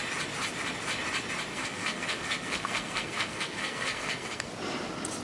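Cheap watercolour brush scrubbing paint across thin printer paper: a faint, scratchy rasp of bristles on paper that stops about four and a half seconds in.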